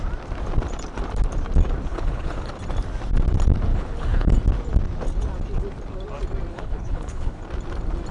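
Wind gusting over the microphone in an irregular, heavy low rumble, with flags flapping and knocking in the wind and people talking in the background.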